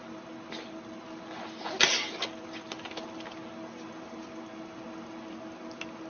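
A cat shifting on a fabric blanket makes a brief rustling scrape about two seconds in, followed by a few faint clicks, over a steady hum.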